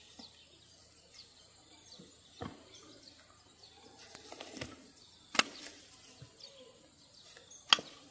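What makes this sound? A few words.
insect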